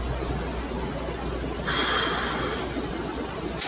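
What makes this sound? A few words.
door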